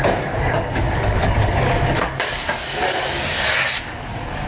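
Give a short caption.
Ghost train car rumbling and clattering along its track.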